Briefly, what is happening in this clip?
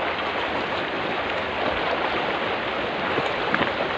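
Shallow river water running, a steady rushing hiss.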